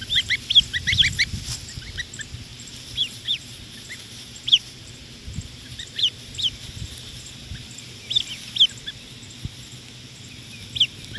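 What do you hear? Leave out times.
Newly hatched goslings and ducklings peeping: many short, high peeps scattered throughout. Low rustling runs underneath.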